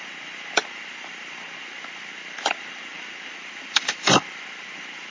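Scattered clicks of a computer keyboard and mouse while a dimension value is typed in: single clicks about one and nearly three seconds in, then a quick run of three at about four seconds, the last the loudest.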